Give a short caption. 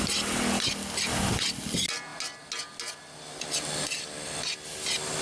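Steel spatula stirring and scraping ridge gourd and scrambled egg in an iron kadai, with repeated clicks and scrapes against the pan over a soft sizzle.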